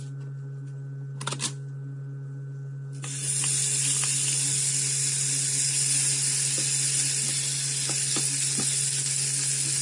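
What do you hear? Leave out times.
Cubed marinated chicken sizzling in hot oil in a nonstick frying pan.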